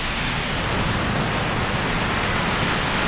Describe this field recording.
ambience of the beach in winter